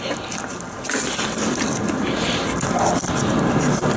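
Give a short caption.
Foil wrapper of a Kinder Surprise chocolate egg crinkling and tearing as it is peeled off by hand, in quick irregular crackles.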